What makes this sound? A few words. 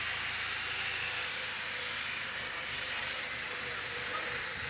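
crane engine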